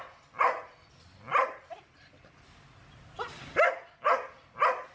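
Border Collie barking: short, sharp barks about two a second, in two runs with a pause of a little over a second in the middle.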